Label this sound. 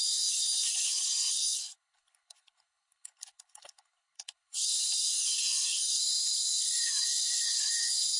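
jigsaw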